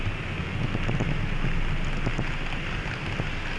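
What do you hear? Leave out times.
N-gauge model train with an onboard camera running along the layout's track: a steady low rumble from the wheels and motor, with irregular short clicks as the wheels cross rail joints and points.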